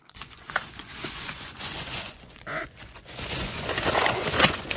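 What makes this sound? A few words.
plastic bag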